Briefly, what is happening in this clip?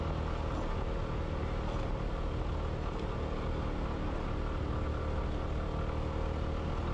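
Motorcycle engine running on the move, with road and wind noise.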